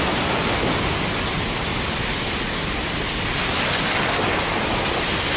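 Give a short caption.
Thunderstorm at sea: a steady rush of wind and waves, broken by a series of surging wave crashes and low rumbles of thunder.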